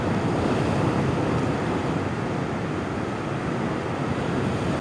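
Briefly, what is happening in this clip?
Sea surf breaking and washing over a rocky shore.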